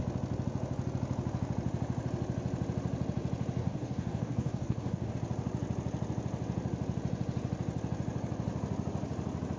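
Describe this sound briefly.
An odong-odong's small engine running steadily at an even beat, driving a generator that powers the lights.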